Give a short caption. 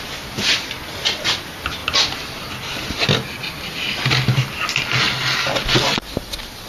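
Handling noise: irregular clicks, taps and knocks as tools and parts are picked up, turned over and set down on a wooden workbench. The belt sander being handled is switched off.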